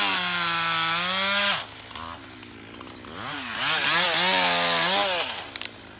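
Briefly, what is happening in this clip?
Two-stroke chainsaw cutting through brushy deadfall, revving up into each cut and dropping back to idle between cuts, again and again.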